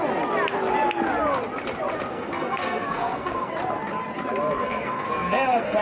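Baseball spectators chattering and calling out, many voices overlapping with no clear words, and a long steady high note running through the middle.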